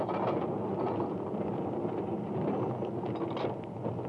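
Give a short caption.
Wooden goods wagons rolling past during shunting, a steady rumble of wheels on the track with irregular clanking knocks.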